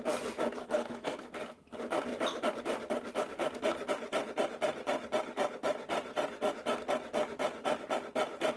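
Wonderchef 5-blade pull-string chopper worked with quick repeated pulls, about four strokes a second, its blades whirring and rasping through onion pieces in the plastic bowl. There is a brief pause about one and a half seconds in.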